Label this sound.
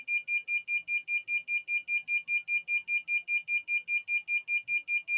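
buzzer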